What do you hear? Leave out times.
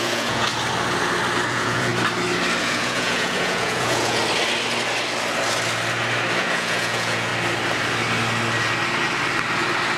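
A small engine running steadily, with an even, unbroken drone that holds its pitch throughout.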